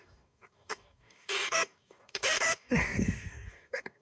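Squeaker in a plush dog toy squeaking twice as a large dog bites down on it, each a short wavering high squeal, followed about three seconds in by a louder, lower sound.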